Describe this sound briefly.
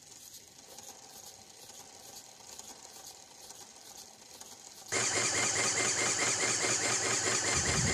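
3.9 cm³ LEGO pneumatic engine running at speed: a fast, even clatter of its pistons and valves with a steady hiss of compressed air.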